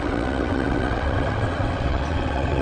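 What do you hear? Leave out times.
Hero Hunk motorcycle's single-cylinder engine running steadily at low road speed, heard from on the bike.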